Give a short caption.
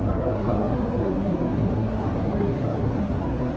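Steady rush of a waterfall and the rocky stream below it, a heavy, low, unbroken noise of falling and churning water.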